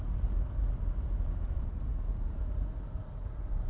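Kawasaki KLR650 motorcycle running at a steady cruising speed, its engine heard under a low, even rumble of wind and road noise.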